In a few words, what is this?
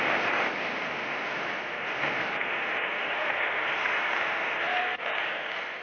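applause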